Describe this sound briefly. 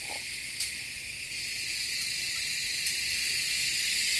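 Steady high-pitched insect chorus, slowly growing louder.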